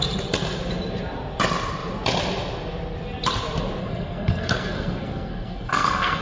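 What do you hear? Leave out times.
Pickleball paddles hitting a hard plastic ball in a rally.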